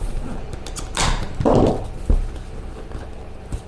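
Hands opening a small cardboard trading-card box and handling its clear plastic card case: two sharp clicks a little over a second in, about half a second apart, then a softer tap.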